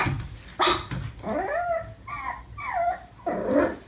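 Pug puppy barking at her own reflection in a mirror: two sharp barks right at the start, then a string of high yelps that rise and fall, and another bark near the end.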